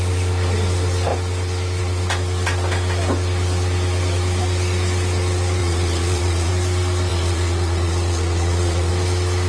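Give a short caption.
Loud, steady low mechanical drone from the running machinery of a 1910 Leslie-patent steam rotary snow blower. It starts abruptly just after the opening.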